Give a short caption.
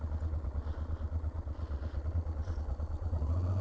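Honda Transalp 650's V-twin engine running at low speed as the motorcycle rolls slowly over grass, heard from on the bike. The revs rise and fall back briefly several times with the throttle.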